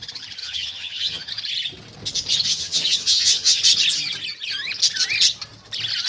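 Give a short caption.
Budgerigars chattering and chirping continuously, a dense, busy warble with a few brief lulls.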